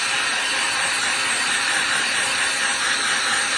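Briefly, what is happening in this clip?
Genesis GHG1500A heat gun blowing a steady rush of air while heating vinyl magazine wrap.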